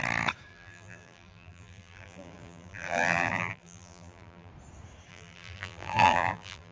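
Beagle sneezing, three loud bursts about three seconds apart, the last the loudest, with a fainter one near the end.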